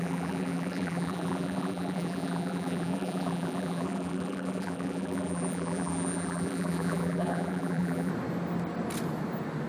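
Steady city traffic noise: a continuous hum of street traffic.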